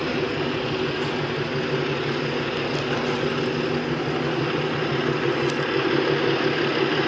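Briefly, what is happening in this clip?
Tugboat's diesel engine running steadily with a low, even throb, over a hiss of water.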